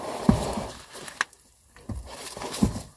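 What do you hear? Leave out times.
Oil filter pliers gripping and turning a spin-on oil filter to work it loose, with irregular clicks, knocks and scrapes of the tool on the filter as the old filter is unscrewed and taken off.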